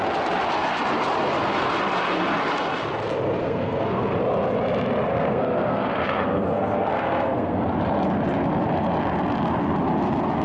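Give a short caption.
Jet engine roar from a four-ship diamond of Blue Angels F/A-18 Hornets flying overhead.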